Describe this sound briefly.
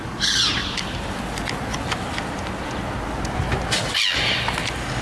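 Gulls calling in flight: a series of about seven short cries.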